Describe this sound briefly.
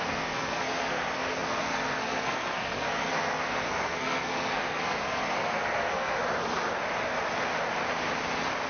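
A small multirotor drone's electric motors and propellers hum as heard from its onboard camera, with a steady rush of wind and prop wash over the microphone.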